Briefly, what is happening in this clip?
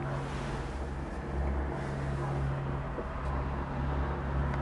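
Steady low hum heard from inside a moving cable car cabin as it travels along its cable, with a few light clicks and knocks from the cabin.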